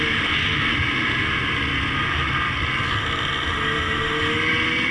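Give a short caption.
Ski-Doo Summit 850 E-TEC snowmobile's two-stroke twin engine running under way.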